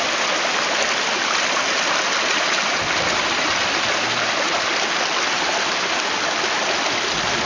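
A small mountain stream cascading over rocks: a steady, even rush of water.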